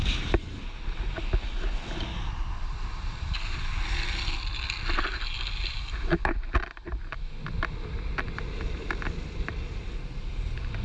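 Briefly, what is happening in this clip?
Wind buffeting an action-camera microphone on a pole, with the rolling roar of longboard wheels on asphalt at downhill speed. There are stretches of brighter hissing where the wheels scrub sideways in slides.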